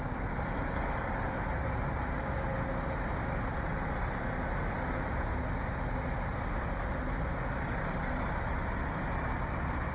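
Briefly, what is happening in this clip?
Diesel engines of parked semi trucks idling, a steady low rumble.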